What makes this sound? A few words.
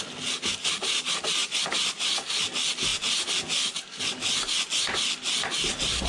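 chain brush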